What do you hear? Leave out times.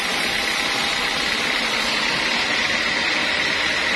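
Band sawmill's blade running and cutting lengthwise through a teak log: a steady, loud mechanical rush with a high whine in it.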